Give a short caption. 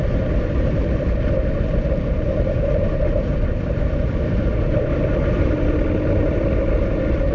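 Steady rush of wind on a helmet-mounted camera riding a moving motorcycle, with the motorcycle's engine and road noise running underneath.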